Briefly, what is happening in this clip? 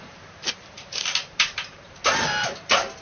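Clicks and knocks of the van's rear doors and the lift trolley being handled.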